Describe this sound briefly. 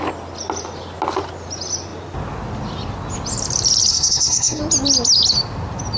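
Small songbirds chirping and trilling in short high-pitched bursts.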